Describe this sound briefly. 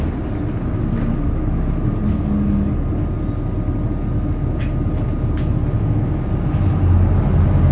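Inside a moving San Francisco Muni bus: engine, drivetrain and road noise.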